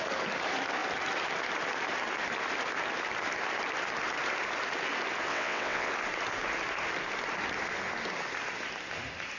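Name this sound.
applause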